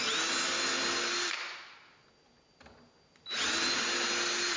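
Cordless drill with a Vix self-centering bit drilling pilot holes for hinge screws in walnut: two runs of about a second and a half each, each rising quickly to a steady whine.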